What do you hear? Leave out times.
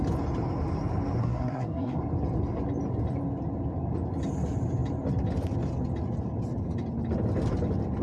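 A semi-truck's diesel engine running steadily under road and tyre noise, heard inside the cab at cruising speed, with a steady low hum and frequent small clicks and rattles.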